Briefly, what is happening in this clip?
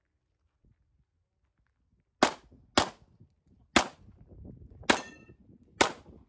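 Pistol shots in a rapid string.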